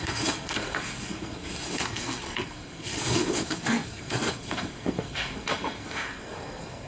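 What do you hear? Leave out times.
Cardboard box being handled and turned over.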